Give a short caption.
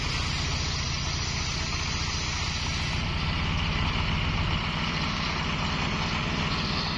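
Homemade circular sawbench driven by a stationary engine, running steadily while coconut-palm wood is ripped on the blade, a constant engine drone under a high cutting hiss.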